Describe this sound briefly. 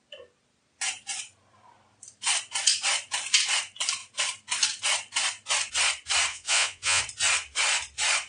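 Aerosol spray can of white primer hissing in short, rapid bursts.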